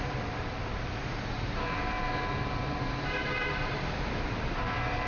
New York, Fifth Avenue, St Thomas Church
NY, USA, 6 September 2010